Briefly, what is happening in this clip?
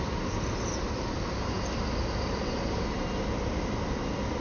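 An intercity coach's diesel engine running steadily as the bus drives slowly away across the station yard.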